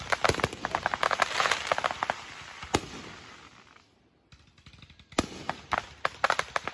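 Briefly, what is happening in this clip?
Aerial fireworks bursting overhead in two volleys of rapid crackling with sharp bangs.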